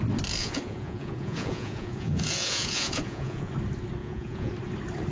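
Wind gusting over the microphone and sea water washing about a small boat, over a low steady hum, with the loudest gusts at the start and from about two to three seconds in.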